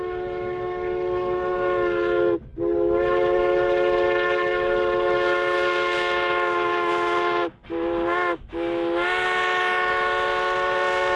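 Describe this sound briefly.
Steam locomotive No. 81's steam whistle blowing two long blasts, a short one and a final long one, the long-long-short-long grade-crossing signal. After the last blast the locomotive works past, its steam exhaust chuffing and the wheels clacking on the rails.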